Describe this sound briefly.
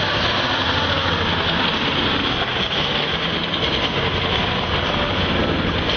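Steady engine and road noise of a moving vehicle, heard from on board while driving past other traffic.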